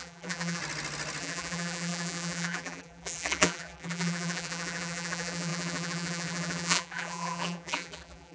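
Automatic pocket-setting sewing machine stitching a jeans back pocket through denim in fast, steady runs. It sews two long runs, with a pause and a sharp click between them, then a few short bursts before it stops near the end.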